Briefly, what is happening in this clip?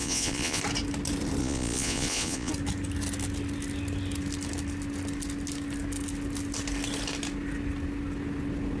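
A dry bar of soap being cut with a utility-knife blade: crisp, irregular crunching and scraping as small cubes and thin slices break away. A steady low hum runs underneath.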